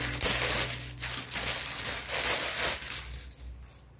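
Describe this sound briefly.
Clear plastic bag around a T-shirt crinkling and tearing as it is pulled open.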